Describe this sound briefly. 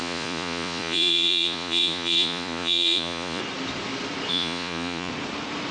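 Vehicle horn honking in road traffic.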